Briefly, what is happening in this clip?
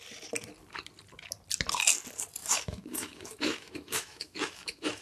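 Close-miked crunching and chewing of crispy fried chicken skin.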